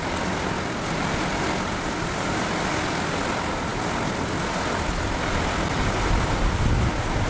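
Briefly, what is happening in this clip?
Heavy rain pouring down on a sheet-metal terrace roof and wet concrete floor, a steady loud hiss.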